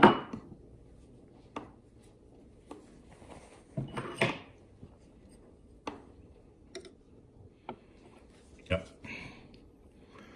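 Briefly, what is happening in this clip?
Scattered metal clinks and knocks of hand tools being handled.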